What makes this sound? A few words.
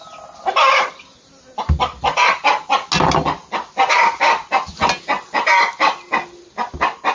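chicken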